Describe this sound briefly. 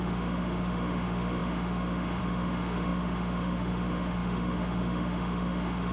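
Kaeser SK 15 15 HP rotary screw air compressor running steadily: a loud, even hum with a strong low tone and no change in pitch or level.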